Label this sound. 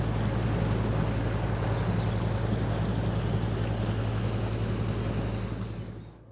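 engine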